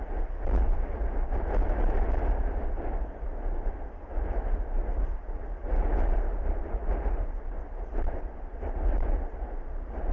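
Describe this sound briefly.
Strong wind buffeting the camera microphone: a heavy low rumble with a rushing hiss that rises and falls with the gusts.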